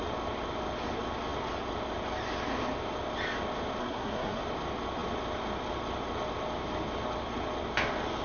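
A steady engine drone with a constant hum, and one sharp click about eight seconds in.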